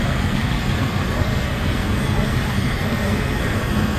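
Steady low hum and hiss of a large exhibition hall's background noise.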